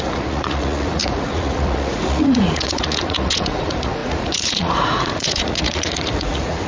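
Green pearls clicking and clattering against each other as they are scooped and rolled in cupped hands, in quick irregular clusters of small clicks, with a brief low falling sound about two seconds in.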